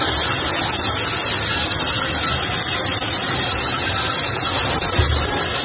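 Water running in a bathtub or shower: a steady, even hiss of spray.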